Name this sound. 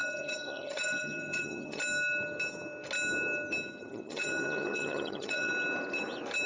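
crossing bell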